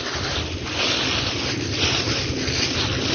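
Wind buffeting the phone's microphone: a steady rushing hiss with uneven low rumbling gusts.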